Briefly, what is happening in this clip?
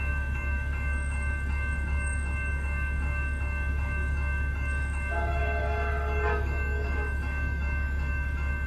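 Amtrak Surfliner train sounding its horn in the standard grade-crossing pattern: two long blasts, a short one and a final long one, the last the loudest.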